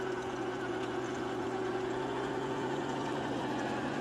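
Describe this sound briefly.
Heng Long 1/16 Tiger 1 RC tank driving over gravel.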